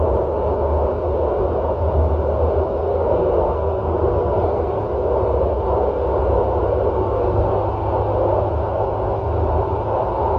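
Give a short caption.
Steady running noise of a regional passenger train, heard from inside its rear, inactive driver's cab: a constant rushing hiss over a low rumble, with no distinct clacks or changes.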